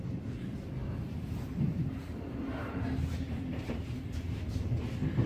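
Steady low rumble of a moving passenger train, heard from inside the carriage.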